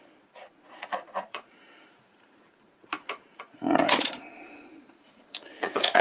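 Small metal clicks and clinks as the shuttle driving shaft and its bearing block are worked into place in a Singer 15-91 sewing machine's underside. The handling gets louder, with a denser clatter about three and a half seconds in and again about five and a half seconds in.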